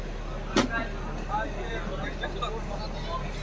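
Steady low mechanical hum with faint background voices, and one sharp click about half a second in.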